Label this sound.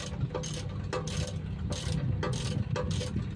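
ratchet wrench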